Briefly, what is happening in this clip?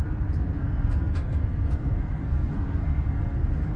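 An X40 double-deck electric multiple unit running, heard from inside the driver's cab: a steady low rumble with several held tones.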